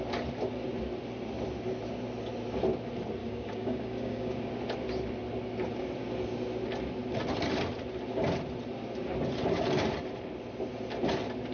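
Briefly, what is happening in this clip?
Hydraulic excavator's diesel engine running steadily under work, with scattered knocks and clanks as the machine digs.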